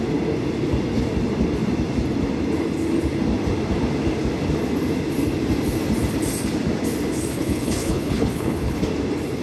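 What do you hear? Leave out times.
Passenger carriages of a departing rapid train rolling past at close range.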